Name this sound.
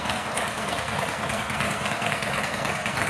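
motorcycle engine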